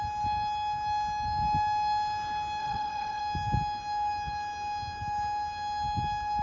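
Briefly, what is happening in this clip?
Lifeboat station's launch warning siren.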